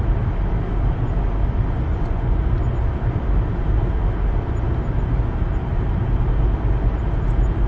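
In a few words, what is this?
car interior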